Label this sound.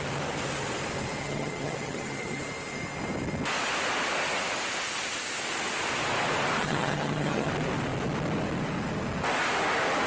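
aircraft engine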